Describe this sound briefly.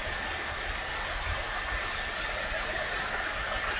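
Steady low hiss of background noise with a faint, even high whine through it. No distinct knocks from the knife cutting the soft dough stand out.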